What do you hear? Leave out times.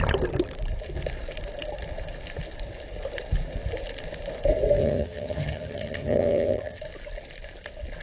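Underwater ambience.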